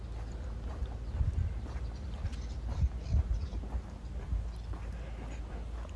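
Footsteps of a person walking on a paved street, uneven knocks with the loudest about one and a half seconds in and just after three seconds, over a steady low rumble.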